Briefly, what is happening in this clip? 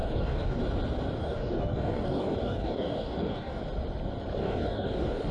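Ocean surf washing and surging over a rock ledge, a steady rushing that swells and eases, with wind buffeting the microphone.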